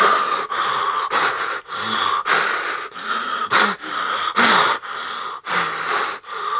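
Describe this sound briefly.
A person breathing in fright: rapid, uneven gasping breaths in and out, one after another.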